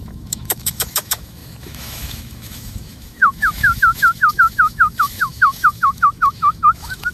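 A squeaky dog toy being chewed: about twenty short squeaks, roughly five a second, each dropping in pitch, starting about three seconds in. A quick run of five clicks comes about half a second in.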